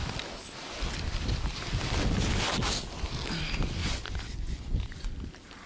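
Rustling and handling noise as a fishing landing net with a bream in it is pulled in and handled, over a low rumble of wind on the microphone. A louder, rougher rustle comes about two and a half seconds in.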